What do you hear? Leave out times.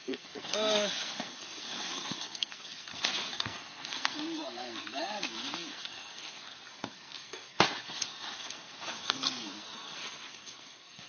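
Machete chopping at the stalks of toko fan-palm leaves.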